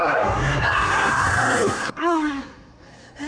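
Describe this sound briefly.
A teenage boy screaming in pain as he is bitten: one long, wavering cry.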